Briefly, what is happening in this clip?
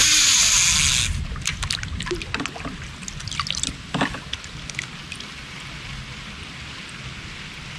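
A cast from a fishing kayak.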